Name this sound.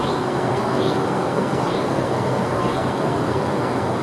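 bird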